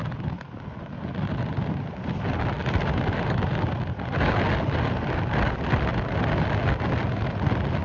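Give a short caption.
Hurricane-force wind and driving rain.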